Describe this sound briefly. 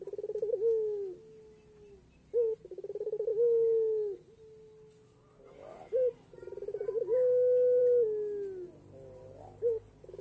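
Puter pelung, a domestic barbary (ringneck) dove, cooing over and over.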